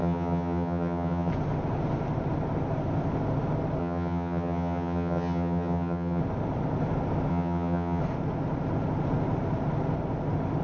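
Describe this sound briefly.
Hino Rainbow II (PDG-KV234N2) diesel city bus running with a steady, even engine drone and road noise, the revs neither rising nor falling. A few faint light ticks come through now and then.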